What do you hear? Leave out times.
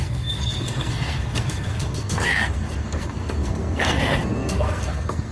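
Water splashing and sloshing around a hooked American alligator as it is hauled up against the side of an aluminium boat, in three short surges. A low steady rumble runs underneath.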